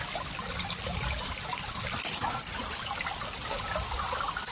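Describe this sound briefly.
Shallow forest stream trickling steadily over rocks. A few sharp clicks break through.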